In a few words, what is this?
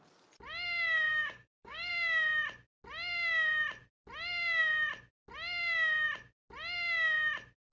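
boar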